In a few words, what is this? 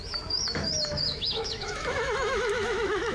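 horse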